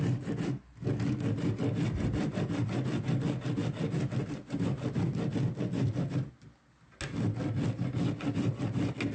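Fresh sweet corn cob grated on a flat stainless-steel hand grater: a fast run of rasping back-and-forth strokes. It breaks off briefly about a second in, and again for about half a second a little past the middle.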